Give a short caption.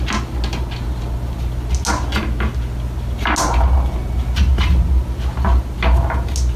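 Glass marbles in the wooden track of a scratching-post base, batted by kittens' paws: irregular light clicks and knocks as the marbles roll and strike the track walls.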